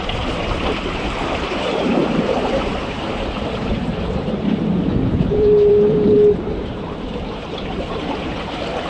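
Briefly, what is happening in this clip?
Seawater washing and gurgling among shoreline rocks, with surf behind.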